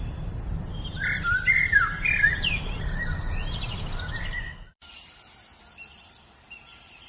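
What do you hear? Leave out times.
Birds chirping and calling, many short rising and falling chirps over a steady low outdoor rumble.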